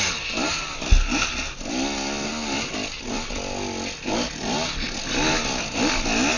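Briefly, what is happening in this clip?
Enduro dirt bike engine revving up and down in short bursts while riding over rough, rocky ground, with knocks and clatter from the bike.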